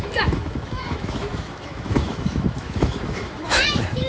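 Children bouncing on trampolines: irregular soft thumps of feet landing on the mats, with a child's high voice rising near the end.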